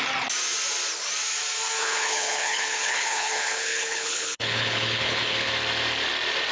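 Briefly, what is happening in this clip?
Black & Decker jigsaw cutting MDF board.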